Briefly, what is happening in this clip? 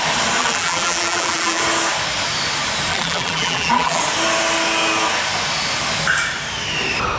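Electric chop saw cutting heavy-gauge steel stud, running loud and steady through the metal.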